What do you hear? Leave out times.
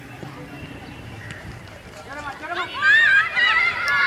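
High-pitched girls' voices shouting and calling out during play.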